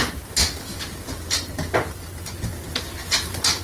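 Light, irregular crinkles and clicks of clear plastic wrap being handled around the base of a resin model horse as it is turned in the hands.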